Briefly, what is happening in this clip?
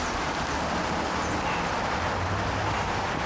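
Steady outdoor background hiss of rustling foliage, with a few faint, high bird chirps scattered through it.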